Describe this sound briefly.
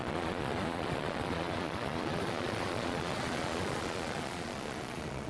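Small waves breaking and washing up a sandy beach.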